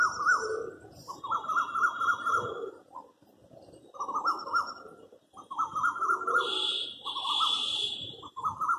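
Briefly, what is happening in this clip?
A cuckoo screaming over and over.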